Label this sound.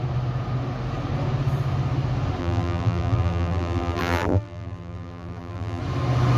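diesel locomotive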